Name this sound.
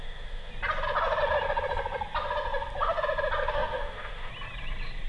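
wild turkey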